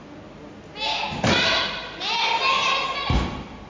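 A gymnast falling off the balance beam: a sharp knock about one and a half seconds in, then a heavy low thud near the end as she lands on the floor mat. Voices call out in the hall in between.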